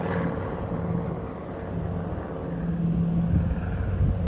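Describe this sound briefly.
PBY Catalina's twin Pratt & Whitney R-1830 radial engines and propellers droning steadily as the flying boat flies past low and climbs away, with a low rumble under the engine note.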